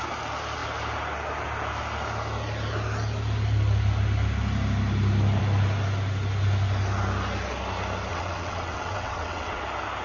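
Steady hiss of a Bernzomatic MAP-gas hand torch burning as it chars wet paint and plywood, the heat making the paint bubble. A low rumble swells up a couple of seconds in, holds for a few seconds and fades again.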